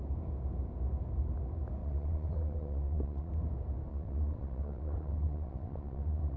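Steady low rumble of an NJ Transit Multilevel coach running at speed, the wheels rolling on the rails heard from inside the passenger car, with a few faint clicks.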